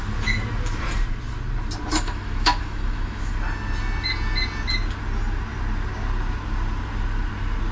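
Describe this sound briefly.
Škoda 39T tram heard from on board: a steady low running rumble.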